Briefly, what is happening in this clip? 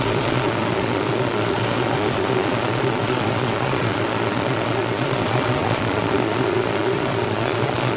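Rotary floor scrubber running steadily, its brush scrubbing a shampoo-foamed oriental rug: a constant motor hum with a hiss over it.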